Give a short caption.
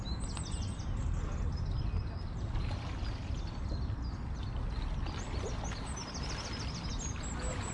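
Outdoor lakeside ambience: a steady low rumble of wind on the microphone, with a small bird singing high, short trilled phrases several times.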